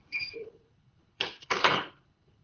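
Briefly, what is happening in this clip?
Short high key beeps from the control panel of a CNY E900 computerized embroidery machine as its buttons are pressed, scattered among clicks, knocks and rustling of hands working the machine.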